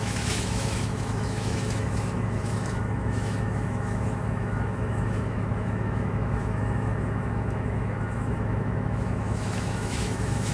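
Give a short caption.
A steady low machine hum runs throughout.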